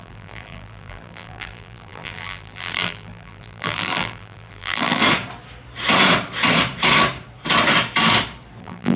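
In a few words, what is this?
power drill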